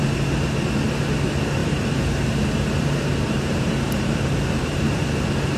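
Steady hum and hiss of running machine-shop machinery, unchanging throughout.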